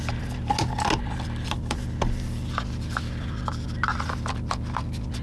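Plastic marker pens being handled and slid back into their box: light rubbing with scattered small clicks and knocks, the two loudest about half a second in.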